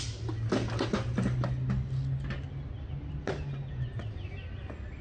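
Scattered sharp knocks and stamps from a marching drum corps breaking formation: boots striking pavement and drums being handled. The knocks are thickest in the first second and a half, with one more about three and a half seconds in, over a low steady hum that stops about four seconds in.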